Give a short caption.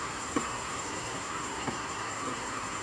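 A wooden spatula stirring thick pickle in a nonstick pan on an induction cooktop, with a few light knocks against the pan, over a steady hum and hiss with a faint high whine.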